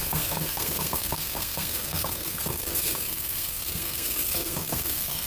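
Fried noodles sizzling in a non-stick wok while a silicone spatula stirs them, with many soft scraping ticks from the spatula against the pan over a steady hiss of frying.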